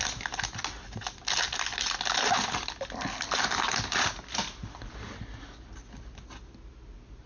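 Foil wrapper of a Topps Star Wars Galaxy trading card pack being torn open and crinkled by hand, loudest between about one and four seconds in. It is preceded by light rustling as the pack is pulled from the box.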